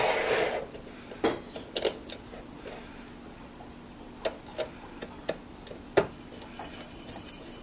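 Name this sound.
plastic housing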